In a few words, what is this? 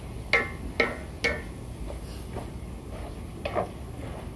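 spatula and pan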